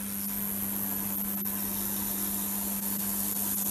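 High-voltage corona hiss from an ion lifter powered through a neon sign transformer and Cockcroft multiplier. The hiss comes on suddenly at the start and stays steady over a low hum.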